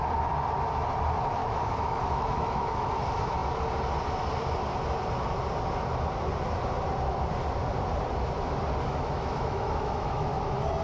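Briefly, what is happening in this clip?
Cabin noise of a Thomson–East Coast Line MRT train running between stations: a steady low rumble with a constant whine from the drive.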